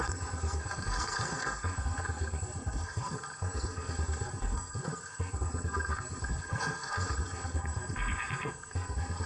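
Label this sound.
water lapping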